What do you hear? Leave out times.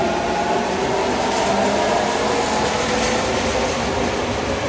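Sotetsu 8000 series electric train with a Hitachi IGBT VVVF inverter accelerating away from the platform: several inverter tones climb together in a rising whine over wheel and rail rumble.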